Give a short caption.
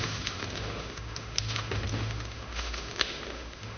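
Thick glossy slime being squeezed, kneaded and stretched by hands, giving a dense, irregular run of small crackling clicks and pops.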